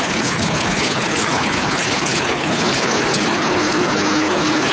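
Steady heavy rain pouring down, a dense hiss of countless drops.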